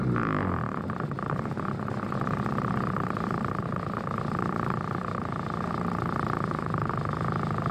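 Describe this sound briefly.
Vehicle engines idling in slow, close-packed traffic, motorcycles and a truck among them.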